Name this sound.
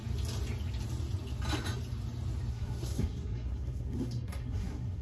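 faucet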